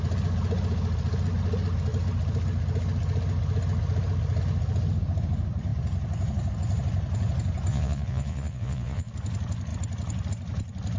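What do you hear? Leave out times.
Freshly rebuilt 22.4-litre Sunbeam Matabele V12 aero engine of the Sunbeam 1000hp running on a test run.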